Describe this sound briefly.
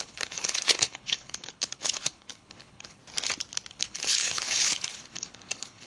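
A sticker pack's wrapper being torn open and crinkled by hand.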